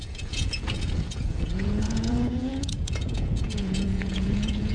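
Wind rumbling over the microphone of a camera on a moving bicycle, with the bike rattling and clicking over the road surface. A humming tone rises slightly about two seconds in, then holds steady near the end.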